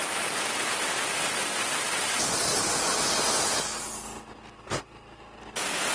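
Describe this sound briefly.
Vevor plasma cutter hissing steadily as its arc cuts through thick (about 5/16 inch) steel angle iron.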